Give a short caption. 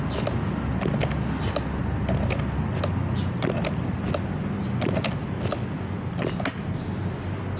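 Irregular sharp clicks and knocks, about two dozen.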